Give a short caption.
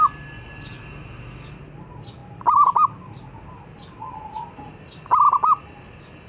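Zebra dove (perkutut) singing.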